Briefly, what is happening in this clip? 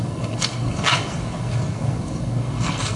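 Plastic spoon scraping and knocking against a foam takeout container while scooping fried rice.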